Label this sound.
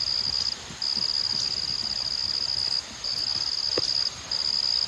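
insects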